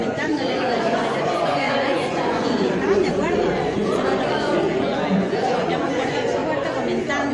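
Overlapping chatter of many people talking at once in a crowded hall.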